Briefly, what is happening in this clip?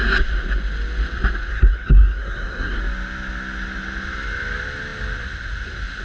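Small open boat under way with its motor running.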